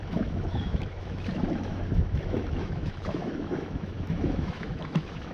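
Water splashing and lapping against the bow of a kayak being paddled, in small irregular sloshes, over a steady low rumble of wind on the microphone.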